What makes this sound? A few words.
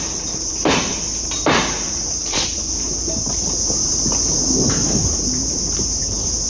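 axe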